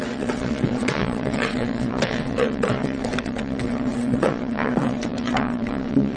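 Cardboard shipping box being torn open by hand: scattered rips, scrapes and knocks of the flaps, over a steady low hum.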